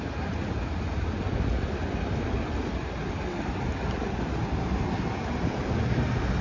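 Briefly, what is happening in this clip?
Road traffic on a city street.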